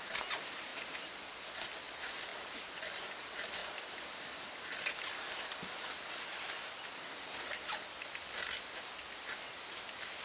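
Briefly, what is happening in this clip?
Fabric scissors trimming the seam allowance around a sewn pouch made of several layers of thick fabric and volume fleece: irregular crisp snips, with a few sharper, louder clicks.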